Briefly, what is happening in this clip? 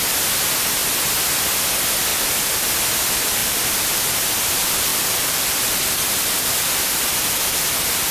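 Loud, steady static hiss that fills the sound track and is strongest in the treble, with no speech coming through: a recording fault drowning out the talk.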